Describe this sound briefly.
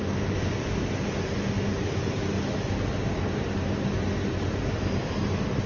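Steady machinery drone inside a robotic laser hardening cell: an even rush of fan or air noise under a constant low electrical hum, with no separate clanks or strokes.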